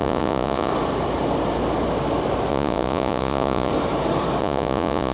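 Steady road noise of travelling along a quiet city street: even engine and tyre noise with no sudden events.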